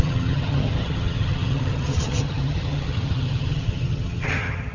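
Low, steady rumble of a motor vehicle in the street, with two short clicks about two seconds in.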